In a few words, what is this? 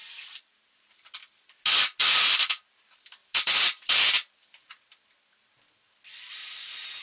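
drill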